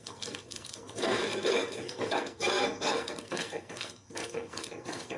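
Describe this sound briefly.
Wooden spatula stirring semolina into water and vegetables in a non-stick kadhai, scraping and knocking against the pan in quick repeated strokes.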